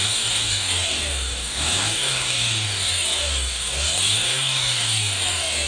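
Hyundai Grand Avega engine and exhaust, revved up three times and falling back to idle, heard from under the car at the newly fitted braided flexible exhaust pipe. The exhaust sounds smooth again with the leaking flexible replaced.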